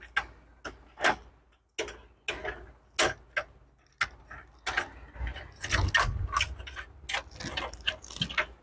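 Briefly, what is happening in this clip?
Irregular clicks, taps and rattles of plastic and sheet-metal parts and cable connectors being handled while a Canon imageClass MF3010 laser printer is taken apart.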